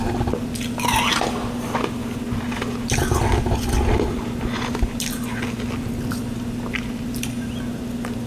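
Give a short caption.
Close-up crunching and chewing of frozen humidifier frost chunks and packed snow, crisp crackling bites one after another.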